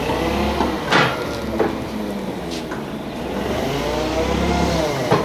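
Forklift engine running steadily and revving up and down as it drives, with a sharp metallic clank about a second in and another near the end.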